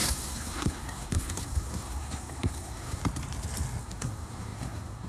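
Hoofbeats of a young Clydesdale foal running and playing on packed dirt scattered with hay: irregular thuds and knocks, with one sharper knock about halfway through.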